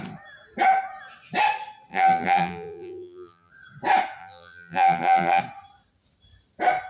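A dog barking about ten times in short, sharp, irregular bursts.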